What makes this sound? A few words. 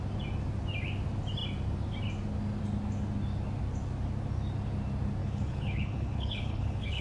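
birds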